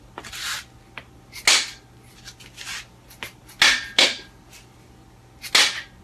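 A soft-faced mallet knocking on an engine's main bearing caps to work them loose up over their studs. About four sharp blows spaced a second or two apart, with lighter taps between.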